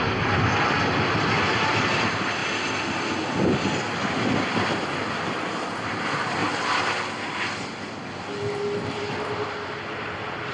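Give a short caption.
Twin-engine Airbus A330 jet airliner passing low on final approach and touching down, its engines loud and steady.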